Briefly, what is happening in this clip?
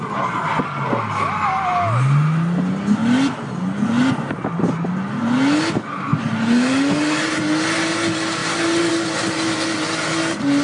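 Toyota Chaser JZX100 drift car's engine heard from inside the cabin, revving up in a series of short climbs.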